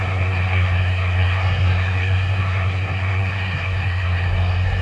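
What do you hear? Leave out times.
Tractor engine running steadily under load as it pulls a 10-foot Sonalika rotavator tilling a field, a continuous low drone from the engine and working rotavator.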